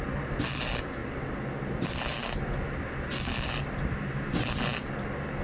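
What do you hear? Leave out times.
Arc welding on a rake in short stitch welds.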